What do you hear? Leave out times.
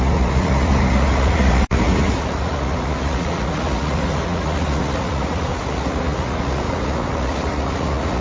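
City bus engines and road traffic: a heavy engine runs with a steady low drone that grows louder and brighter.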